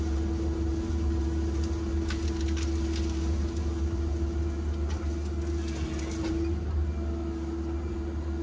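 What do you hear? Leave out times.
An engine running steadily with a deep hum.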